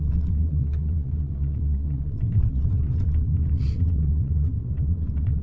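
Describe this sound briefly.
Steady low rumble of a car driving slowly, heard from inside the cabin.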